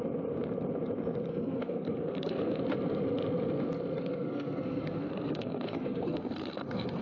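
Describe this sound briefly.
Wind rushing over the microphone of a camera riding on a moving bicycle, mixed with tyre noise on tarmac.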